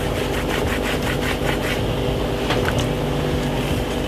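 A steady mechanical hum, with soft rubbing and a run of light ticks from hands pinching and working dumpling dough over a glass bowl; a couple of single taps come later.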